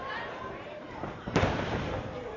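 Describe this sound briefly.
Crowd chatter in a hall.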